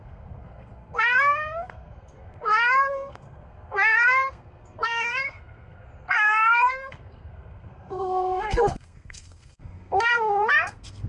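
A domestic cat meowing repeatedly, close to the microphone: about nine meows roughly a second and a half apart, most rising in pitch.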